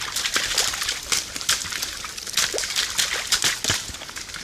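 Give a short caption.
Deer splashing and scrambling through a mud puddle.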